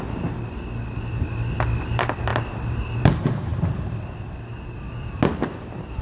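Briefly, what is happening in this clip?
Aerial fireworks shells bursting.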